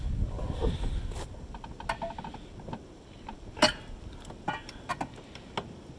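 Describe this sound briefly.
Scattered metal clicks and clinks as exhaust springs and the stainless silencer are handled and hooked onto the snowmobile's exhaust pipe.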